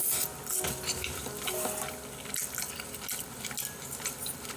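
Chopsticks clicking lightly against a bowl, a dozen or so irregular ticks, mixed with mouth sounds of chewing tteokbokki rice cakes.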